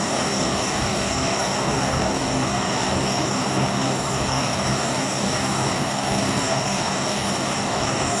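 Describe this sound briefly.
The four turboprop engines of a Lockheed Hercules running together on the ground, propellers turning, giving a steady loud drone.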